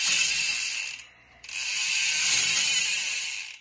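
Industry 9 Torch rear hub's six-pawl freehub buzzing as the wheel freewheels: a fast, high-pitched ratcheting buzz in two runs, with a short break about a second in.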